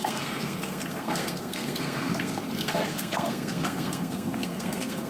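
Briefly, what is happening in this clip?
A Doberman chewing and tearing a whole raw chicken close to the microphone: wet smacking and squelching of raw meat, broken by a few sharp cracks.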